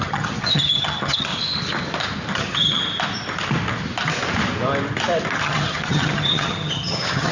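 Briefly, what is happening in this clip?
Table tennis ball clicking off the bats and table in a rally, among the clicks of rallies at other tables in an echoing sports hall, with voices in the background.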